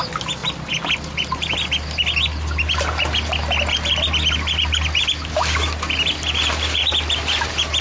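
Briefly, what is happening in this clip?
Ducklings peeping.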